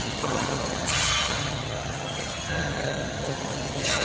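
Metal weight plates clanking a few times against a barbell as they are handled and loaded, over the steady din of a busy gym.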